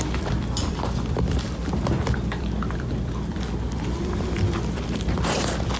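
Miniature pinscher puppies moving about on the pen floor: scattered light taps and scuffles, with a brief louder rustle about five and a half seconds in.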